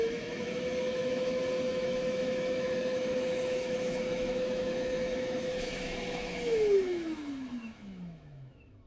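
Milwaukee M12 Fuel brushless wet/dry vacuum switched on at high speed, its motor spinning up to a steady whine while its inlet is sealed for a suction (static pressure) test. About six seconds in it is switched off and the whine falls as the motor winds down.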